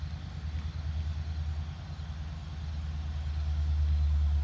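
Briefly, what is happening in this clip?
Norfolk Southern SD60E diesel locomotive's air horn blowing the grade-crossing signal: two long blasts, a short one.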